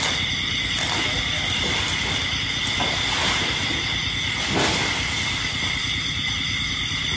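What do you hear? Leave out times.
Steady chorus of night insects, cricket-like, a constant two-pitched high drone, with a few sharp snaps as elephants feed on sugarcane and grass.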